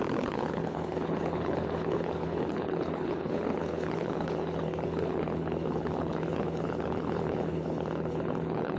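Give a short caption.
Small outboard motor running steadily at trolling speed, a constant hum, heard from aboard the aluminium john boat.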